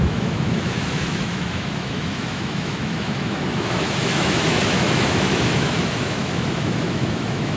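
Ocean surf washing against a rocky shoreline, one wave breaking and swelling louder about four seconds in, with wind rumbling on the microphone.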